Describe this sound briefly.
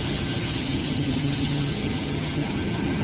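Eight-car Tangara electric suburban train departing the platform and running past close by, a steady rumble of wheels and traction motors.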